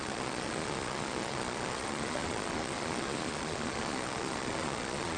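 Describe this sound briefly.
Rushing creek water flowing over rocks: a steady, unbroken hiss.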